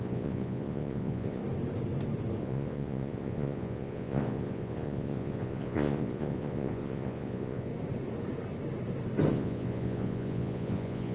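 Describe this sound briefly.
Freight train of bogie hopper wagons rolling past: a steady rumble of wheels on rail with a few sharp clanks.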